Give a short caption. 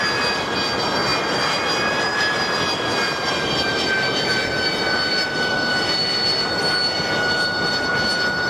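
AV-8B Harrier II's Rolls-Royce Pegasus turbofan running as the jet taxis past, a loud rushing roar with a high whine.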